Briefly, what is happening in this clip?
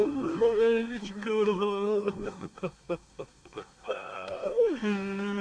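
A man weeping aloud.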